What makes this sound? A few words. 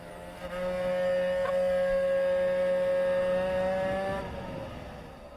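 minibike engine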